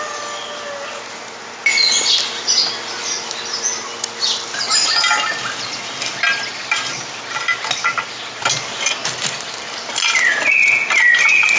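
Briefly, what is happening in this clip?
Birds chirping and calling on and off, with scattered knocks and clatters from things being handled.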